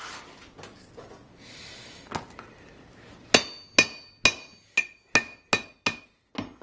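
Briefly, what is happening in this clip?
Hand hammer striking red-hot 4140 tool steel on an anvil, forging a nail header: two runs of quick blows, each ringing briefly. Softer scraping sounds of handling fall between the runs.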